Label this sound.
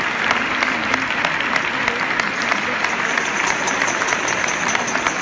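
applause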